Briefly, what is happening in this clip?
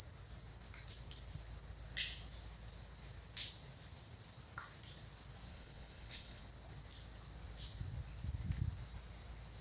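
Dense, steady, high-pitched insect chorus, unbroken throughout.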